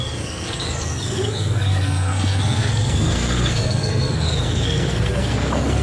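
Street traffic: a heavy vehicle's engine running with a low rumble that grows louder about three seconds in, over many short, high-pitched chirps that fall in pitch.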